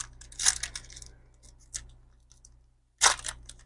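The wrapper of a Panini Certified football card pack crinkling and tearing as it is ripped open by hand: a few short rips, then a louder, longer tear near the end.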